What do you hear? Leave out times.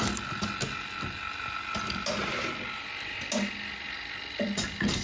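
Automatic jewelry wax injection machine running, its air-driven mechanism clicking and knocking at irregular intervals.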